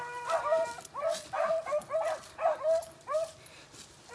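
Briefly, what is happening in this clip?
A pack of beagles giving tongue while trailing a rabbit: rapid, overlapping barks mixed with longer drawn-out bawls.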